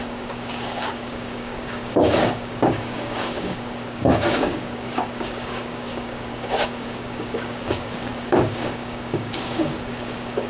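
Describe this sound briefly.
Drywall mud being scraped and wiped into an inside drywall corner with a corner spoon: short, irregular scrapes and knocks, about a dozen, over a steady faint hum.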